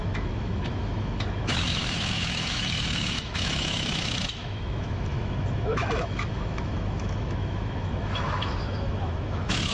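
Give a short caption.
Pneumatic air tool run in bursts on the front suspension.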